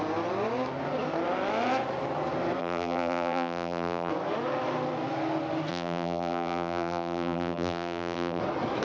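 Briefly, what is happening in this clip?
Several Formula 2 single-seaters' 1.8-litre turbocharged four-cylinder engines revving as the cars stream past one after another, the pitch repeatedly climbing through the gears and dropping as each car goes by, with engines overlapping throughout.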